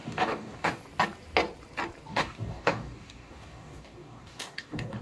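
A cooking utensil stirring pork pieces in a granite-coated frying pan: a run of about seven quick scrapes and knocks, roughly two to three a second, then a few more near the end.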